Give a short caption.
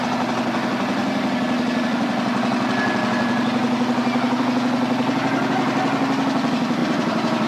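Farm tractor engine running steadily at idle, with an even pulsing note.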